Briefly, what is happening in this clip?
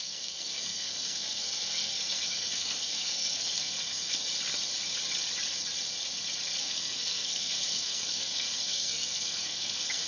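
Steady high-pitched hiss.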